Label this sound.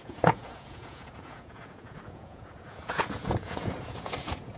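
paper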